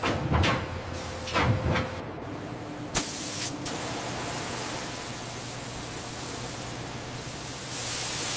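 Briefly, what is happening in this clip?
Factory machinery.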